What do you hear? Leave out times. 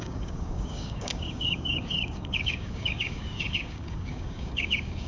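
Small birds chirping: runs of short, quick, high chirps in clusters, over a steady low background noise, with a few sharp clicks.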